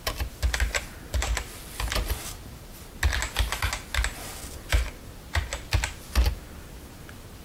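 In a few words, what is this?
clicking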